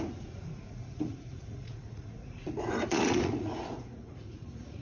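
A metal spoon scraping and knocking against a metal cooking pan while halwa is scooped out, with two light taps early on and one loud clunk about three seconds in.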